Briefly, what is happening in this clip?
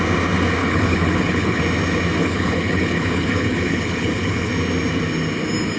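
Jet Provost Mk5 heard from inside its cockpit in flight: the Viper turbojet and rushing airflow run steadily and loudly.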